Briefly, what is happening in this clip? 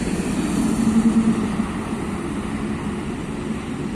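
EP07 electric locomotive pulling a passenger train out.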